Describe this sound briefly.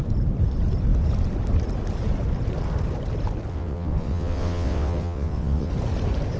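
Wind buffeting the microphone, a steady low rumble.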